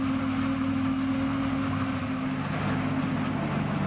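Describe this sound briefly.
Heavy diesel engines of a tractor pulling a forage wagon and a self-propelled forage harvester, running steadily under load while chopping maize.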